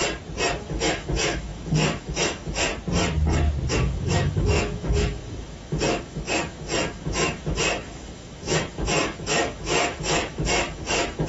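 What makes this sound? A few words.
pastel pencil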